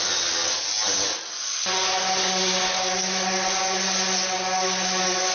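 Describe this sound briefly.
Angle grinder with a cutoff wheel cutting 16-gauge sheet steel, alongside a small sander smoothing the cut metal.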